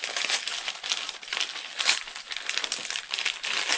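Wrapping paper crinkling and tearing as a small wrapped gift is unwrapped by hand, in an irregular run of crackles.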